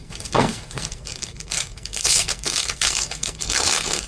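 A foil trading-card pack wrapper crinkling and tearing as hands pull it open, the crackling loudest in the second half.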